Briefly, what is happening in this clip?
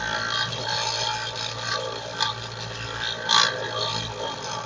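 Homemade mini CNC router engraving wood: the small printer-motor spindle spins a teardrop Dremel cutter with a steady hum, while the axis stepper motors whine in tones that rise and fall as the gantry moves.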